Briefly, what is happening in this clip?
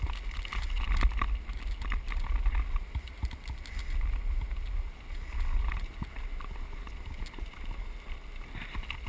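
Wind rumble on an action camera's microphone while a mountain bike rolls down a gravel road, with gravel crackling under the tyres and rattles from the bumps.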